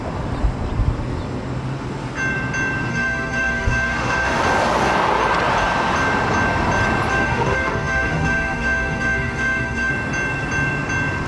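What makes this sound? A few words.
crossing bell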